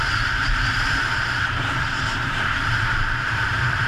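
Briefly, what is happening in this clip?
Steady wind rush buffeting the microphone and tyre noise on asphalt from a road bicycle descending at speed.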